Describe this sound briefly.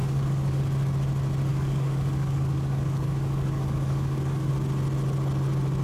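Tour helicopter in flight: a loud, steady drone with a strong low hum and fainter higher tones, unchanging in pitch and level.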